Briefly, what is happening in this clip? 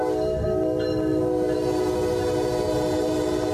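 NJ Transit ALP-45DP locomotive's unrestricted Nathan K5LA five-chime horn sounding a grade-crossing sequence: a short blast, a longer one.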